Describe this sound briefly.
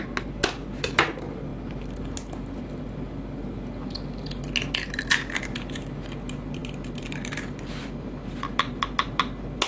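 Brown eggs being tapped and cracked open one after another over a ceramic bowl.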